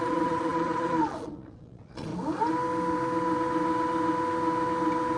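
Electric motor and gearbox of a rear drive axle whining as the throttle pedal spins it up: it runs at a steady pitch, winds down about a second in, then spins up again and runs steady until it drops off at the end.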